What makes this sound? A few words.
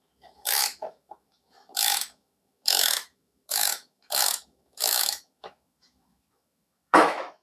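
ratchet wrench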